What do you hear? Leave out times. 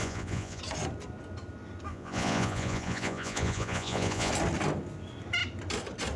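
Double-barred (owl) finch giving soft, scattered calls, with a few louder knocks or rustles now and then.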